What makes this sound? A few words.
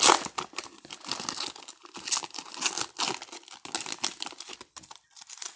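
foil wrapper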